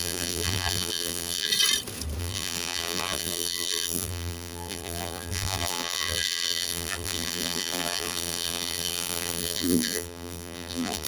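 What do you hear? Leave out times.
Dry, gritty sand-cement with small stones crushed and crumbled between bare hands, the grains and pebbles falling and pattering into a pot. The sound comes in irregular bursts of crunching and rattling clicks, with short quieter pauses between handfuls.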